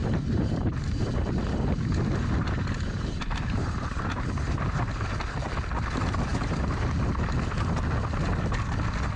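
Wind buffeting the camera microphone as an enduro mountain bike descends at speed, its tyres rolling over dirt, leaves and rock, with frequent knocks and rattles as the bike hits rocks.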